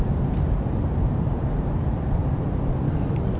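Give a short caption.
Wind rumbling steadily on the camera's microphone.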